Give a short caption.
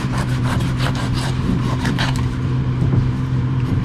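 Kitchen knife cutting and scraping through a Korean rockfish on a plastic cutting board while it is filleted: irregular rasping strokes as the blade works along the bones, over a steady low hum.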